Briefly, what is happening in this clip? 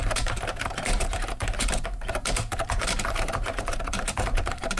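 Fast continuous typing on a Soviet TC7063 terminal keyboard with contactless magnetic reed switches: a dense, irregular clatter of ABS keycaps bottoming out, among them the strokes of its very rattly spacebar.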